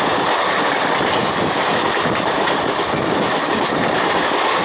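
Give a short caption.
Indian Railways electric locomotive sounding a long two-note horn as it approaches. The horn grows steadily louder.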